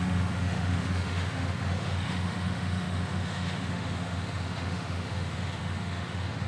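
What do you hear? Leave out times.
An engine running steadily with a low, slightly pulsing hum.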